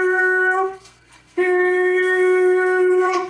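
A man's voice holding long, steady high notes at one pitch. The first note runs on until about half a second in; after a short pause a second note starts about one and a half seconds in and lasts nearly two seconds, dipping slightly in pitch as it ends.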